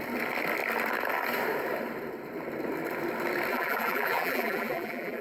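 Fountain water jets splashing down into the pool, the splashing swelling twice in surges about three seconds apart.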